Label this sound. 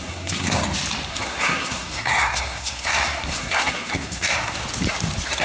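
dog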